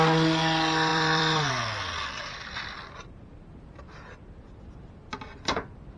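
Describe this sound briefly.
Draper Storm Force belt and disc sander running while plywood is sanded on it, the rasp of the wood changing as the piece is worked.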